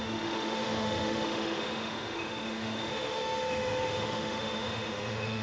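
Eureka Rapid Clean Pro cordless stick vacuum running steadily, a motor hum with a high whine, as its floor head is pushed back and forth over a fabric upholstered ottoman.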